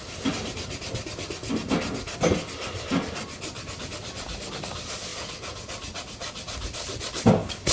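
Fast back-and-forth rubbing on sketchbook paper, a faint, even scratchy rhythm, with a louder tap near the end.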